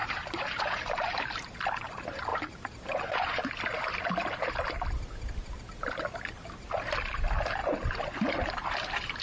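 A dog wading and splashing through a shallow, rocky creek, with the stream trickling over stones. The splashing comes in bursts with short lulls.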